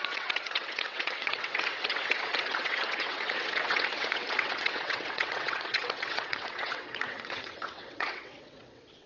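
Applause, a steady dense clapping that fades away near the end.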